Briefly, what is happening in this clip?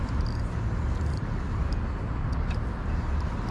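Steady low rumble of wind and distant road traffic.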